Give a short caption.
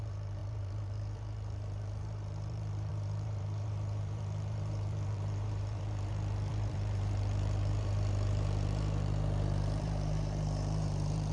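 Farmall 230 tractor's four-cylinder gasoline engine running steadily under way.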